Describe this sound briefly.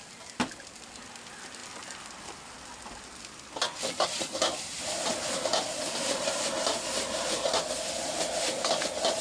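Fried noodles and greens sizzling in a carbon-steel wok over a gas flame, with a metal ladle clacking and scraping against the wok as it stirs.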